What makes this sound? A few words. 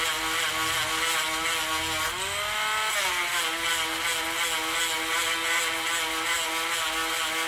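rotary tool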